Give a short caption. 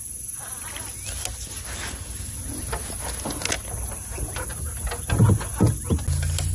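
A few sharp, single clicks from handling a baitcasting rod and reel, with some soft low knocks.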